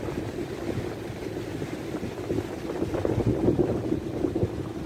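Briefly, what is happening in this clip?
Sandstorm wind buffeting the microphone.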